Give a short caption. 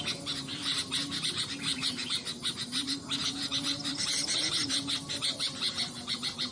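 Songbirds, bulbuls among them, chirping and calling in the trees over a bed of insect noise.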